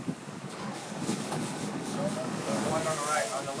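Wind on the microphone over a sportfishing boat running at sea, with voices shouting indistinctly in the second half.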